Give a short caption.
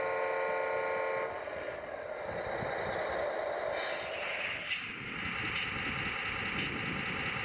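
Radio-controlled construction models running with a steady engine-like drone.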